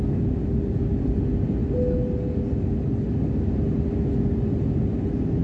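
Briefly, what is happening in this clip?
Jet airliner cabin noise in flight.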